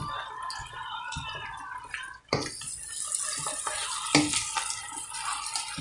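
Vegetables stir-frying in a wok, sizzling, with a spatula scraping and knocking against the pan. About two seconds in, the sizzle jumps louder and stays loud.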